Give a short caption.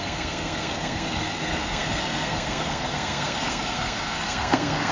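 Mercedes-Benz SK 3544 dump trucks' diesel engines running as they drive over a dirt haul road.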